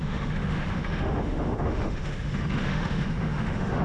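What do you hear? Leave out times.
Mountain bike riding fast down a dirt trail: steady wind rush over the bike-mounted camera's microphone and knobby tyres rumbling on the dirt, with a few sharp knocks from bumps.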